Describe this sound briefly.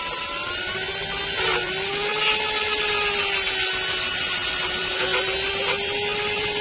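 Small power-tool motor spinning a wooden cigarette-holder pipe while it is hand-sanded with sandpaper.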